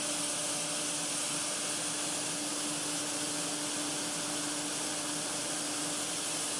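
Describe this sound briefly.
Grain-handling machinery running steadily: a constant hum under a hiss of moving grain.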